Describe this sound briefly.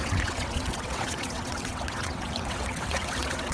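A shallow river rapid flowing steadily, a rushing, trickling water sound.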